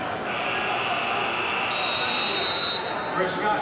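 Arena crowd noise with two long, steady high whistles. The first starts about half a second in, and a second, higher one joins it about two seconds in and outlasts it by about half a second.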